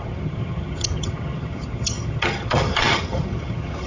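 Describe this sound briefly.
Metal scissors snipping yarn and being handled, heard as a series of sharp clicks and clacks.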